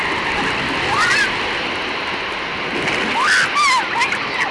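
Water rushing through an enclosed tube waterslide as riders slide down it: a loud, steady wash. Over it come short rising-and-falling shouts from the riders, the loudest about three and a half to four seconds in as they come out into the splash pool.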